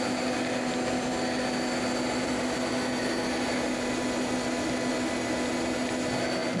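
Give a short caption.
Daewoo DMV-500 CNC vertical machining center running under power.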